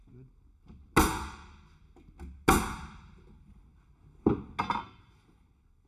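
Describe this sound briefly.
Pneumatic nailer firing nails into wooden floor framing.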